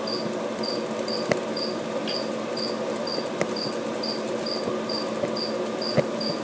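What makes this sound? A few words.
insect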